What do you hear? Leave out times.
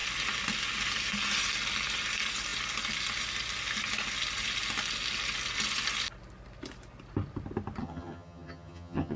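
Slices of duck meat sizzling in a small frying pan.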